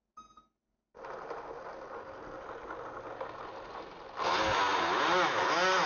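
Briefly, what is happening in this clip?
Electric motor of a 3D-printed RC jet boat spinning the jet impeller and shaft on the bench under radio throttle. It first runs slowly and steadily.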